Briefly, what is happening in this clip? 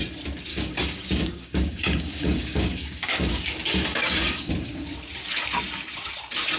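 A spatula stirring chicken pieces through a thick yogurt-and-spice marinade in an unheated non-stick pan. Irregular wet squelching and scraping strokes, with a few sharper knocks against the pan.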